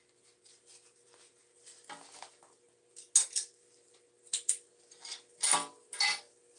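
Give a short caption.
A stiff vinyl tote bag being handled and its top edge folded over with tape: soft rustling broken by a few short, sharp crinkles and crackles.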